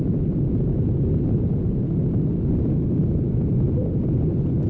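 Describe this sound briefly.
Inside an airliner cabin in flight: the steady, low rumble of the engines and the airflow past the fuselage.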